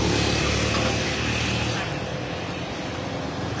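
A motor vehicle engine running with a steady low hum that fades about halfway through.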